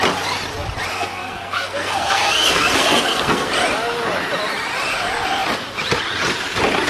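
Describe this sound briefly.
Traxxas Slash short-course RC trucks racing on a dirt track: electric motors whining up and down in pitch as they throttle on and off, with tyres scrabbling over dirt and scattered knocks.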